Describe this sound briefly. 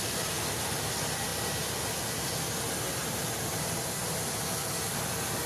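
Sawmill band saw running and cutting lengthwise through a teak log: a steady, noisy rush of sawing over the machine's even hum.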